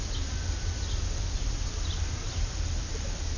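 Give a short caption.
Broccoli, green beans and sliced sausage sizzling in a frying pan while being stirred, a steady hiss over a constant low hum.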